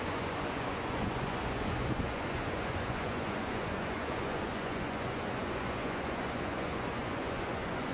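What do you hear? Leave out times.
Steady rushing water, an even hiss-like roar with no rhythm.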